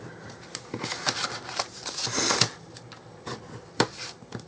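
Bone folder burnishing creases in folded cardstock: irregular scraping strokes of the tool sliding over the paper, the longest about two and a half seconds in, with a sharp tick near the end.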